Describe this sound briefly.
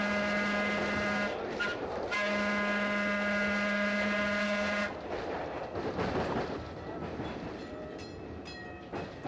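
Pacific Electric interurban car's air whistle sounded in six blasts over the steady rumble of the car running on the rails. The first blast is short and the rest are long, in two groups of three, as the car whistles for a grade crossing.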